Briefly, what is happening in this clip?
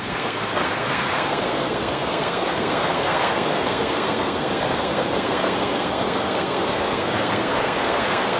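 Steady, loud wind rush and road noise over the microphone of the R300 track car at speed, with its engine note faint underneath.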